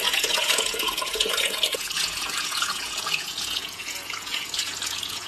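Tap water running steadily into a sink: a continuous splashing rush.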